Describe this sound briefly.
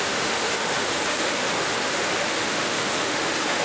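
Steady rain falling on roads and hard pavement: an even, smooth hiss with a few sharper drop ticks.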